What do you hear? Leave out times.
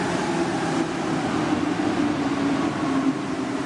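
Alstom NS-16 rubber-tyred metro train running into an underground station: a loud, steady rolling rumble with a few whining tones through it that drift lower in pitch as the train slows.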